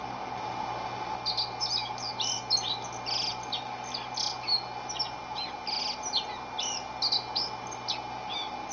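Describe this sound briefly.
Male black-faced bunting singing.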